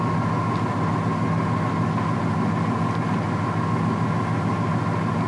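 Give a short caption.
The 4.3-litre throttle-body-injected V6 of a 1994 Chevy S10 pickup idling steadily, heard from inside the cab, with a faint steady whine above the engine's low hum.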